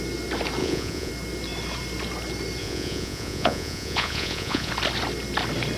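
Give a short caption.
A hooked fish thrashing at the water's surface beside a boat: a run of irregular splashes.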